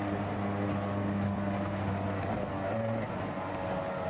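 Race jet boat's big-block V8 running hard at high revs, with the hiss of water and spray from its wake. The engine note dips briefly about two and a half seconds in, then picks up again.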